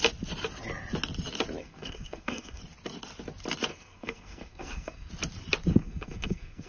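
Stone pestle pounding and grinding in a shallow wooden mortar (ulekan and cobek), crushing chilies, salt and peanuts: irregular knocks and crunching with no steady beat.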